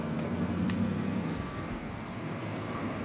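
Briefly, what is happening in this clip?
Road traffic heard from a bicycle: car engines running as vehicles pass close by, over a steady rush of road noise.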